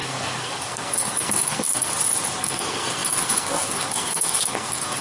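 Crinkly, high-pitched rustling of a shiny tinsel wand cat toy being waved, in quick irregular bursts starting about a second in, with a few light taps.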